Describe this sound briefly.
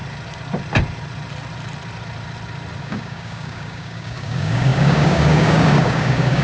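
2020 Toyota Tacoma TRD Off-Road pickup's engine pulling hard through loose sand in two-wheel drive, its note rising and falling under a rush of tyre and sand noise.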